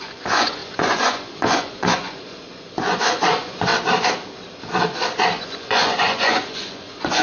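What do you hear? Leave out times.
Knife tip scratching letters through a thin layer of flour into a wooden board. It comes as a series of short scratches in quick clusters, with brief pauses between them.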